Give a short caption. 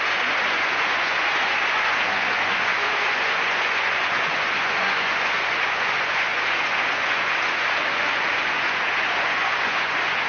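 Opera audience applauding, steady and unbroken.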